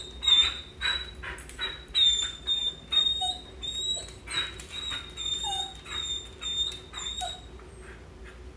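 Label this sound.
dog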